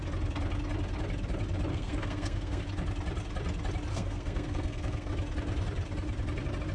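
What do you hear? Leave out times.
UTB Universal 445 tractor's four-cylinder diesel engine running steadily at low revs, heard close up from the driver's seat.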